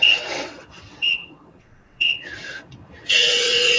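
Workout interval timer counting down: three short beeps a second apart, then a long steady buzzer starting about three seconds in, marking the end of the Tabata work interval.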